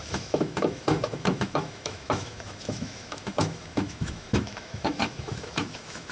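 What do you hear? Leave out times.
Screwdriver driving sheet-metal screws into a water heater's metal access plate: scattered small clicks and scrapes of tool on metal.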